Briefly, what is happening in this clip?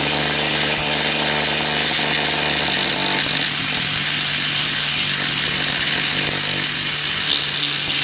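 Small angle grinder fitted with a wire wheel, running steadily against a rusty axe head and scouring off rust and pitting. A constant motor hum under a steady, rasping hiss.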